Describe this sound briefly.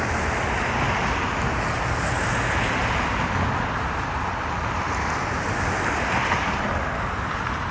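Steady outdoor road traffic noise: the low hum of car engines.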